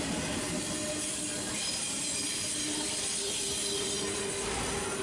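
CSX double-stack intermodal freight train's well cars rolling past close by: a steady rumble and clatter of steel wheels on the rails, with thin sustained squealing tones from the wheels.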